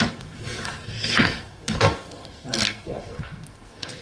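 A kitchen knife slicing through peaches and knocking on a plastic cutting board: about four short, sharp knocks at uneven intervals.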